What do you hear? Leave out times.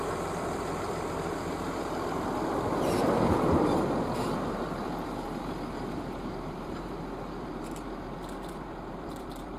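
Diesel railmotor set, railmotors 2032 and 2004, running past and pulling away with its engines running.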